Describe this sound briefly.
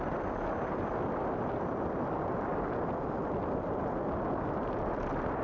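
Wind buffeting the camera's microphone on a fast bicycle descent: a loud, steady rushing noise with no let-up.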